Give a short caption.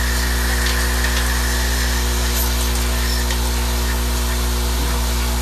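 Vibratory bowl feeder running.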